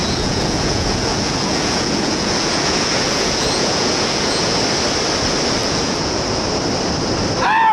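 Steady rushing roar of a river running through a gorge below. Near the end it gives way to a loud, high yell from a person that falls away sharply.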